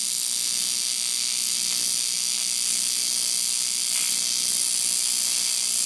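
Argon (TIG) welding arc running steadily, building up weld metal over the worn bearing surface of a steel snowmobile suspension shaft.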